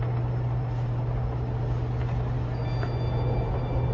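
Steady low machine hum with a hiss: the motor-driven observing platform of the observatory telescope lowering. Faint high steady tones join about three seconds in.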